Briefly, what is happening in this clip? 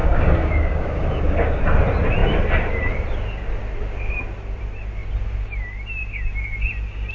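Birds chirping over a low rumble.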